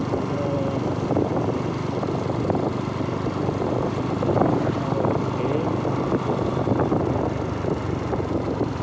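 Motorcycle engine running steadily while the bike is ridden at cruising speed.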